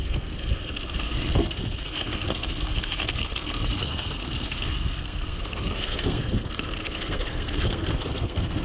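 Btwin Rockrider 540S mountain bike ridden down a rough dirt trail: wind buffeting the helmet camera's microphone over the rumble of tyres on the ground, with sharp knocks and rattles from bumps, the loudest about a second in.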